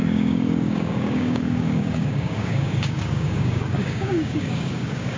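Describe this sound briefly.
Road traffic with a small motorcycle passing close by.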